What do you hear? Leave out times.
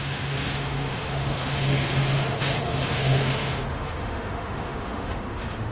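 Water spraying from a garden hose onto hard-packed dirt to soften it.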